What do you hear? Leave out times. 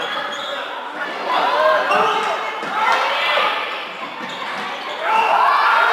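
Live indoor floorball play in a large hall: players' calls through the rally, with scattered clicks of sticks and the plastic ball on the court.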